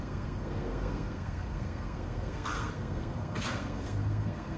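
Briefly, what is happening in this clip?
A few short knocks and clatters as a painted panel is handled and set on an easel, over a low steady hum.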